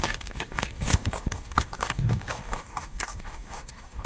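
A rabbit biting and chewing a cucumber on the vine: quick, irregular crunching clicks, several a second.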